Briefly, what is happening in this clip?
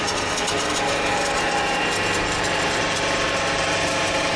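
Hydraulic press running steadily under load with its steel ram pressed down on a crushed ball.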